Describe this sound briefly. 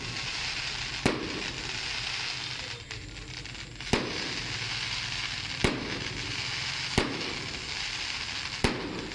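Aerial fireworks shells bursting in a steady sequence.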